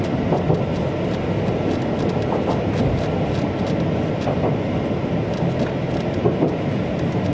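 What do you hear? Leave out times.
Interior running noise of an Ōigawa Railway electric train, a former Kintetsu unit, moving along the line: a steady rumble with a few faint wheel clicks.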